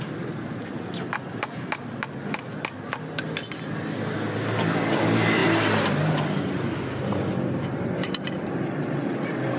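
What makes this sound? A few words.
hammer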